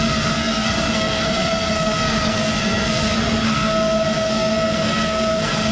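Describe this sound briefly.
A 5-inch FPV quadcopter's brushless motors and props whine at a steady cruise throttle, the pitch creeping slowly upward, over a rushing noise.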